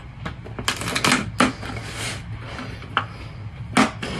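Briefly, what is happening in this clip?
Packing tape being picked at and peeled off a cardboard box with a pen, with cardboard flaps scraping.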